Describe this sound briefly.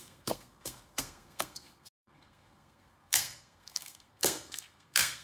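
Slime being pressed and kneaded by hand.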